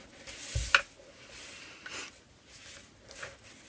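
Scoring stylus on cardstock lying on a plastic scoring board: a scraping stroke dies away at the start, a soft knock and short scrape come about half a second in, then only faint scratches of the stylus on the paper.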